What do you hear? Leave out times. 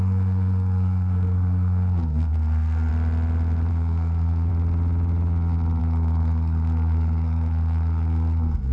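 Motorcycle engine at road speed, heard from the bike itself.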